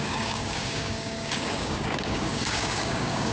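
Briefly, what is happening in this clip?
Concrete mixer pump running steadily as it pushes concrete through its delivery hose, a continuous mechanical drone with a few sharp knocks scattered through it.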